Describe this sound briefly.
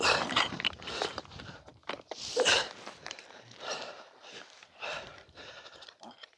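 Irregular scuffs and rustles of people clambering over rock, with a few louder bursts of noise.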